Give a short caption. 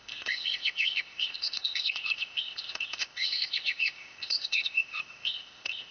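Bald eagle giving high chittering calls.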